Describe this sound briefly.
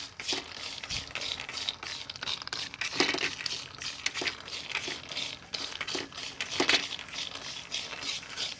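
Peanuts and salt being stirred in a dry metal wok, the nuts and the utensil making irregular small clicks and scrapes against the pan, with a few louder knocks.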